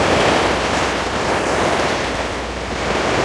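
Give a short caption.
Sea surf washing against breakwater rocks: a steady rush of water that swells and eases, mixed with wind on the microphone.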